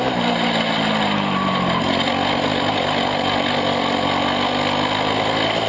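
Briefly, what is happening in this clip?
Caged dirt kart's single-cylinder Briggs & Stratton Animal four-stroke engine racing laps, heard onboard at full throttle.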